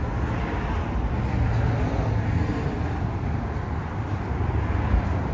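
Steady noise of traffic passing on a busy highway.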